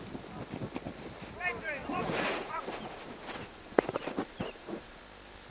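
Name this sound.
distant voices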